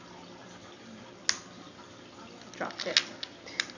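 Small, sharp plastic clicks from a Nintendo DS Lite being handled: one click about one and a half seconds in, then several quick clicks close together near the end.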